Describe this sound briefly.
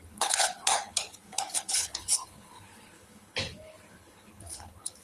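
Metal spoon clinking and scraping against an aluminium cooking pot while spreading meat and gravy over layered biryani rice.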